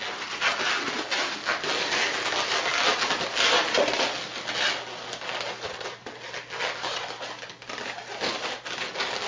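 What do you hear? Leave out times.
Latex modelling balloons rubbing and crinkling against each other and the hands as they are twisted and wrapped into a chain of bubbles, in irregular surges.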